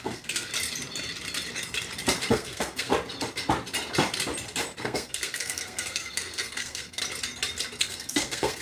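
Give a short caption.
Small birds chirping and twittering, with scattered sharp clicks and soft rustles.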